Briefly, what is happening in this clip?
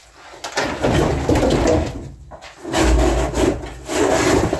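A bar being worked off a wooden door panel to open it: repeated bouts of wood scraping and rubbing, with knocks.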